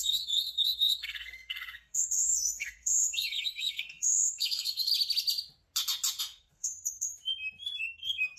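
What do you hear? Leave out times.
Hill blue flycatcher (Cyornis whitei) singing.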